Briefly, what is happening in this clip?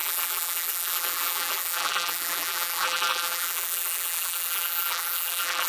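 Hand-held turning chisel cutting a spinning wooden spindle on a wood lathe: a steady, rasping hiss of the blade peeling off shavings.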